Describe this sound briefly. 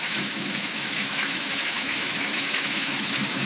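Heavy rain pouring down onto a garden and a patio under standing water, a dense, steady hiss of drops.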